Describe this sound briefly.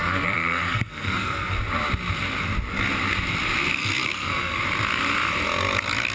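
Dirt bike engine revving up and down again and again as the bike races around a dirt track, with wind noise on the microphone. A few brief, sudden drops in loudness break the engine sound.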